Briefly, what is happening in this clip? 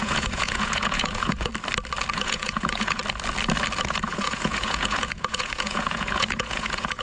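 Motor scooter riding through heavy rain: a steady rush of wind and rain with the small engine running beneath, and a rough low rumble of wind on the microphone.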